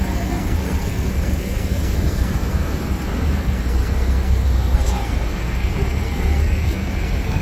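City street traffic: a steady low rumble of cars that swells and fades in the middle as a vehicle passes, with a couple of faint clicks.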